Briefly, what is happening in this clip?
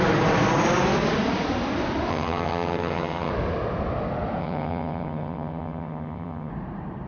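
Twin-engine jet airliner on landing approach passing low overhead.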